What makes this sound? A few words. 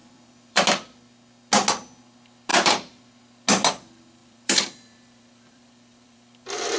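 pinball solenoid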